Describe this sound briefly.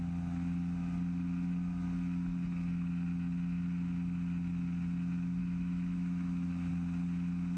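Engine and pusher propeller of a weight-shift microlight trike running steadily at cruise in flight, a constant even-pitched drone with no change in power.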